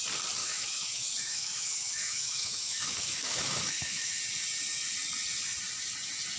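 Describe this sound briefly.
Soft, scattered rustling of a plastic sack and a pile of wild mushrooms as a hand stirs through them, with a few light clicks. Under it runs a steady high hiss of forest insects.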